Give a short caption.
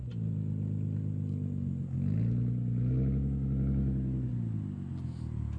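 Infiniti G35 coupe's 3.5-litre V6 through an aftermarket Tomei exhaust, driven slowly with light throttle.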